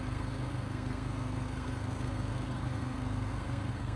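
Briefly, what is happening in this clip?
Wood-Mizer LX55 portable band sawmill with its small engine running steadily while the band blade saws a board off a log.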